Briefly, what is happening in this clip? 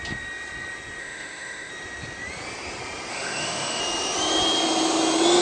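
Electric ducted fans of a radio-controlled Eurofighter model jet. They run with a steady high whine.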